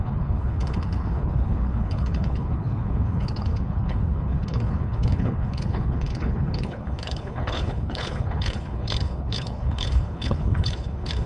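Ratchet binder on a tie-down chain being cranked loose by hand: a run of sharp ratchet clicks, a few at first, then a steady two to three a second from about halfway, louder toward the end, over a steady low rumble.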